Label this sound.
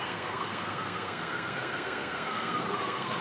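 siren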